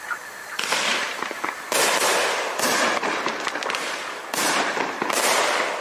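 500-gram consumer fireworks cake firing its shots: about five sharp bursts in quick succession, each followed by a spell of rapid small pops from the breaking stars.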